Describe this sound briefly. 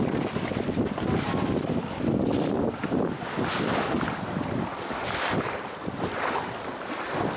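Wind buffeting the microphone over the rush of water along the hull of a Farr 6000 trailer yacht sailing under spinnaker.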